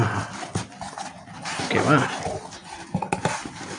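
Cardboard box being closed by hand, its flaps folded down over a thermocol liner with rustling and a few light clicks and taps. A short voice-like sound is heard twice in the background.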